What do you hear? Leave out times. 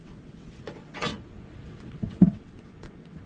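Clicks, knocks and light rattles of hands handling a car's transmission oil cooler and pushing its pump's electrical connector back on.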